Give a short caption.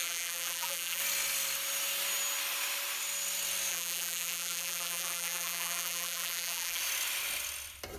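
Handheld angle grinder running steadily against a steel indicator bracket held in a vice, rough-shaping it with a constant whine.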